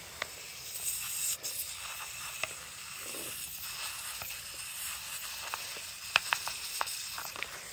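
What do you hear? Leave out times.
Hand-pumped pressure sprayer jetting water onto plastic RC car wheel rims: a steady hiss with spatter from the spray hitting the rims and paving, blasting loosened dirt off.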